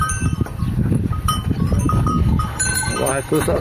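Cattle in a corral: a bell clanking irregularly among knocks and shuffling, with a short call near the end.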